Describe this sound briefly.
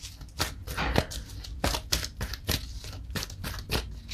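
Tarot cards being shuffled by hand.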